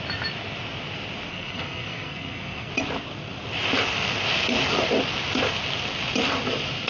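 Metal spatula scraping and knocking against a metal kadai while stirring a masala paste frying in mustard oil, over a faint sizzle. The strokes begin about two and a half seconds in, sharp scrapes roughly one a second, as the masala is being fried down after salt and turmeric go in.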